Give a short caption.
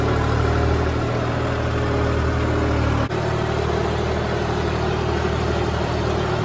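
John Deere tractor's diesel engine running steadily while it pulls a tillage implement through a field, heard from the driver's seat.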